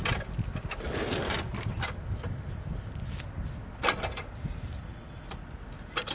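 A lawn mower being tipped over onto its side on concrete: a scrape and several sharp knocks of its metal deck and plastic wheels, over a steady low rumble.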